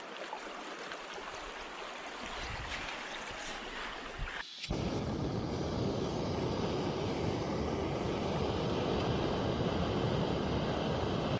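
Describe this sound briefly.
A stream running steadily.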